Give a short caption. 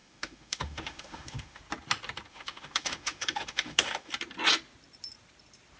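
Irregular quick clicks and taps of a small screwdriver backing screws out of the plastic rear case of a Compaq SLT 386s/20 laptop, some in quick clusters, with the tool and screws knocking against the plastic.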